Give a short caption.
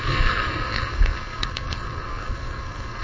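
Riding on a Mondial Zone 150 motorcycle.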